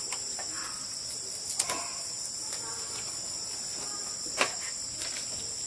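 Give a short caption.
A steady high-pitched insect chorus, crickets or similar.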